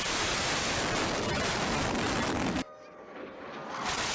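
Fighter jet engine roar during a flypast, a loud, even rushing noise. About three seconds in it cuts off abruptly to a quieter stretch with a faint gliding whine, and the roar comes back about a second later.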